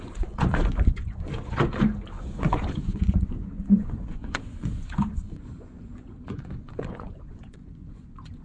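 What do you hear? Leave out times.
Knocks and thumps on the deck and hull of a small fishing boat over a steady low hum.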